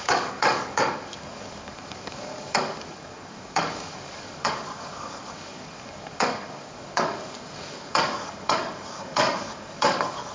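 Pen tip tapping and clicking against the writing board as words and an arrow are written by hand: a series of sharp, irregular taps, sparse in the middle and coming faster near the end.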